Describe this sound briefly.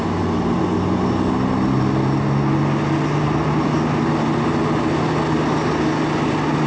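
Hino container truck's diesel engine labouring up a steep hill, its engine note sagging and rising slowly under heavy load.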